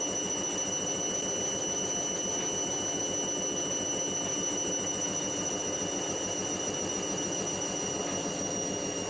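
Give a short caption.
Hotpoint First Edition HV5L125 washing machine motor running, a steady high whine over a lower drone.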